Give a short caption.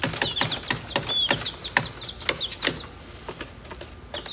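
Baby chicks peeping: many short, high chirps, often in quick runs.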